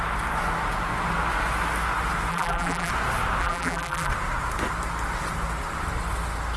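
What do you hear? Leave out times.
Purified water spraying from the jets of a water-fed pole brush and running down window glass, a steady hiss and splash over a low, steady hum.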